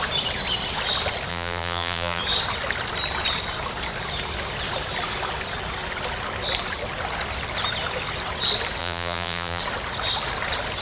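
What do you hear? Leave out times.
Steady rush of running water, with short high chirps scattered through.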